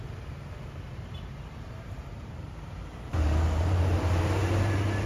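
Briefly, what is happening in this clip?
Road traffic dominated by bus engines: a steady low diesel rumble as a Hino RM280 tour bus pulls away.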